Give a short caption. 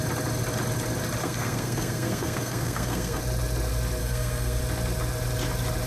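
Egg collection conveyor running with a steady mechanical hum and rattle, brown eggs clicking against each other as they roll down a wooden chute onto the packing table.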